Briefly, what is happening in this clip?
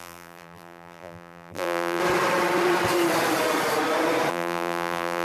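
Electric chainsaw running and cutting into a charred tree stump, a steady whine with chain noise.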